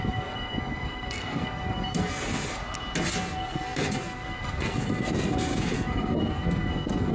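Railway level-crossing warning bell ringing steadily at a half-barrier crossing, over a low rumbling background with a few passing gusts of hiss.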